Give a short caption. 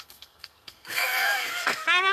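A person's voice, not words.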